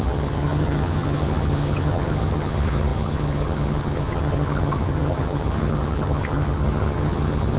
coot, traffic noise of the motorway in the background
the city, the country & me: july 7, 2001
Breezanddijk, The Netherlands